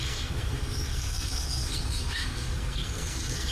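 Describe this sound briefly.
Small birds chirping over and over in quick falling notes, in clusters throughout, over a steady low rumble.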